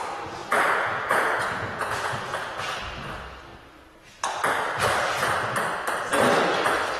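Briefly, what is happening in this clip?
Table tennis ball clicking back and forth off the bats and the table in several rallies, with short pauses between points. Each hit echoes in a large hall.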